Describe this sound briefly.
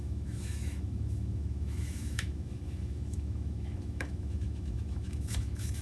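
Wooden pencil drawing lines on paper.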